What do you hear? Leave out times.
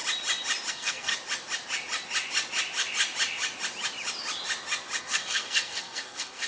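Black woodpecker nestlings begging from inside the nest hole.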